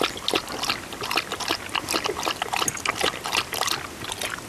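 A blue heeler (Australian cattle dog) lapping water from a plastic scoop: quick, irregular wet laps, several a second.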